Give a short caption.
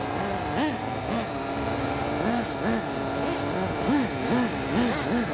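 RC model helicopter's engine and rotor running with a steady high whine.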